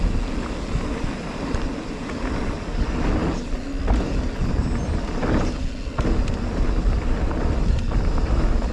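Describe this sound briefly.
Wind buffeting the microphone over the steady low rumble of a mountain bike's tyres on a dirt trail, with a few sharper knocks from the bike as it rides over bumps.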